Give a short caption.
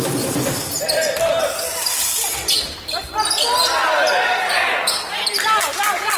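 Basketball being dribbled on a wooden gym floor during a game, with players' and spectators' shouts, in a reverberant sports hall.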